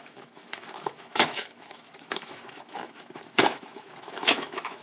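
Duct tape being peeled off a cardboard mailer: irregular crackling rips and crinkling of the card, with three sharper, louder rips among them.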